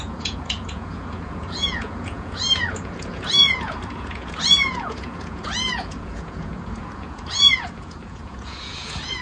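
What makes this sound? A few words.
kitten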